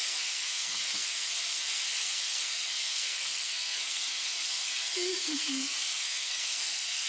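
Butter melting and sizzling in a wide metal pan on a gas burner: a steady frying hiss. A brief low sound cuts in a little past the middle.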